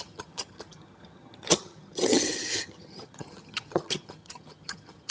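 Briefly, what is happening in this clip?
A person chewing food close to the microphone: wet mouth clicks, lip smacks and soft crunches coming irregularly.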